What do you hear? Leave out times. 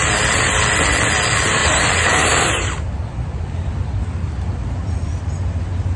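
JPOWTECH 4-inch cordless mini chainsaw running.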